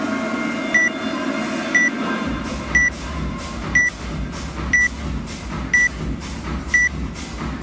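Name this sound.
timer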